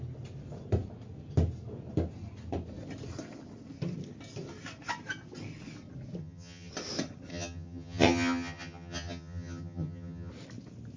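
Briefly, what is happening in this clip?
A metal spatula knocking and scraping against a metal wok as a curry is stirred: scattered short clinks and knocks.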